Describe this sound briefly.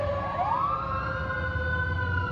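Fire engine sirens wailing: several overlap, each rising and falling in pitch.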